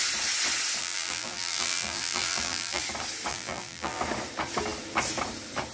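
Whisked curd poured into hot mustard oil and fried taro in a kadhai, sizzling with a loud hiss that slowly dies down. In the second half a spatula scrapes the pan in quick stirring strokes.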